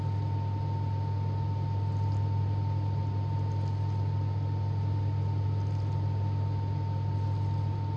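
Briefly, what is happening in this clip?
Koryo KDW496DS countertop dishwasher running its wash cycle: a steady low hum from the machine with water spraying and splashing against the dishes and the door, and a thin steady whine above it.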